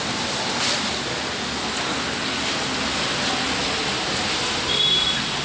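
Steady rain and wind: an even hiss that does not let up, with two sharp clicks, one about half a second in and one near the end.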